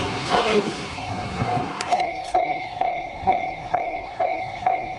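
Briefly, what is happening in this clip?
Freight train of container wagons rolling past with clickety-clack of wheels over the rail joints.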